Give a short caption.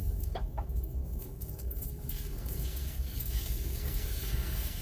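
Car driving along a rough dirt road, heard from inside the cabin: a steady low rumble of engine and tyres with a few light rattles.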